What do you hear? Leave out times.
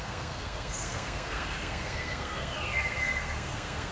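Forest ambience.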